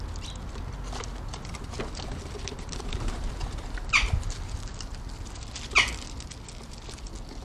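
Western jackdaws pecking and shuffling on a wooden bird table: a scatter of small beak taps and scrapes, with two louder sharp sounds about three and a half and five and a half seconds in.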